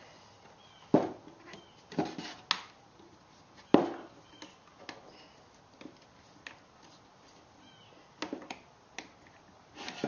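Urethane bandsaw tire being stretched by hand over the rim of the bandsaw wheel, making a string of irregular sharp knocks and slaps as the tire snaps against the wheel and the wheel shifts in its clamps. The loudest knocks come in the first half.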